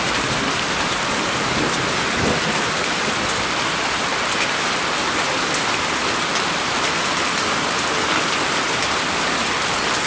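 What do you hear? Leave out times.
Steady rain falling, a dense hiss of drops.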